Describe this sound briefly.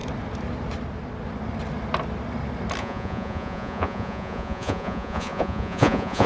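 Metal clicks and taps of a hand socket wrench working the 13 mm door-hinge bracket bolts of a Nissan Murano loose. The clicks come in irregular runs over a steady low hum.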